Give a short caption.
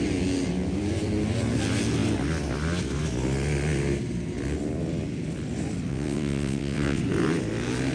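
MX2-class motocross bikes racing, their engines revving up and down over and over as the riders accelerate and shift.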